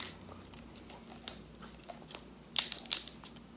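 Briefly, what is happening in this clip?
A person eating oven-baked lobster tail close to the microphone: irregular crunching bites and chewing.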